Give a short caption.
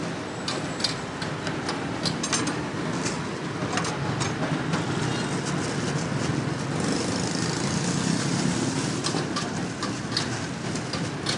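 Steady street traffic noise, a continuous low rumble of passing engines.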